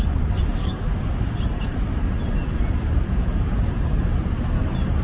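Open-air ambience: a steady low rumble, with a few faint high chirps in the first two seconds.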